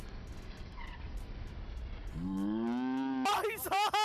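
Wind and riding noise on a moving Yamaha sport motorcycle, a steady low rumble. About two and a half seconds in, a drawn-out call rises in pitch and then holds for about a second.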